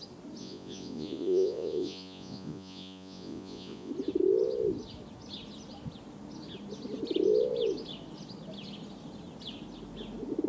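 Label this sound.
pigeon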